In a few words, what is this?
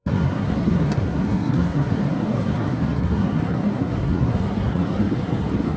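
traffic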